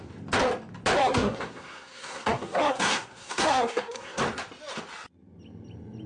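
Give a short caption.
Repeated loud crashes, bangs and thuds of boards, canvases and objects being hurled and smashed in a small room, about fifteen hard hits in quick succession.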